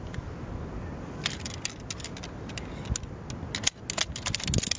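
The 10 mm DAC aluminium pole frame of an Alpkit Vagabond camping chair being lifted out and unfolded by hand, its pole sections and hub clinking and rattling against each other in quick irregular clicks.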